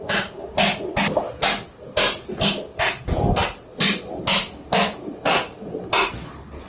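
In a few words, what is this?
magnetic balls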